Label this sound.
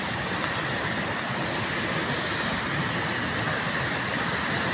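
stream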